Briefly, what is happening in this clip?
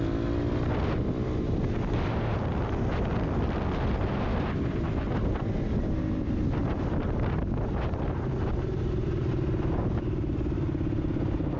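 Pitbike's single-cylinder engine revving hard through the gears, its pitch climbing and dropping again and again with the throttle and gear changes. Wind buffets the onboard microphone.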